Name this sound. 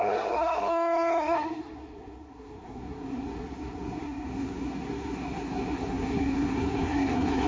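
train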